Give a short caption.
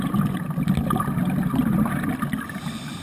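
Scuba diver breathing through a regulator underwater.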